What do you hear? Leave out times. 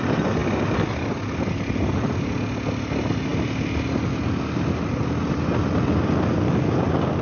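Motorcycle engine running under way.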